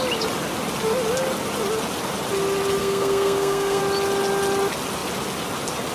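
Steady rain-like hiss under long, held whistle-like notes that bend slightly in pitch, plus a few short high chirps. The sound cuts off abruptly near the end.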